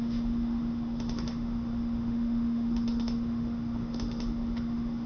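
Computer mouse double-clicks, about four pairs of quick sharp clicks spaced a second or so apart, as folders are opened one after another. A steady low electrical hum runs underneath.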